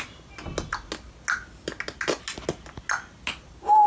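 About a dozen sharp, irregularly spaced clicks, with a short steady tone near the end.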